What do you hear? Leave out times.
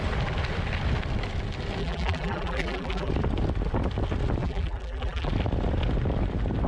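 Wind rumbling on the microphone over the crunch and rattle of a gravel bike's tyres rolling over a loose gravel and dirt road.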